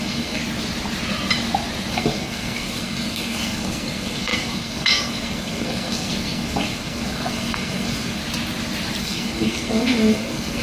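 Metal spoon and fork scraping and clinking against a glass serving bowl of noodles, in scattered light clicks. Two sharper clinks come about four and a half seconds in.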